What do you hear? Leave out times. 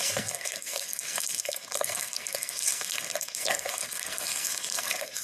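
Wet gym chalk paste being mixed and squeezed by gloved hands in a bowl: dense, irregular crackling with a few sharper clicks.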